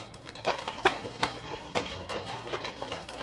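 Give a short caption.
Nunchaku being swung through continuous hand and hip switches.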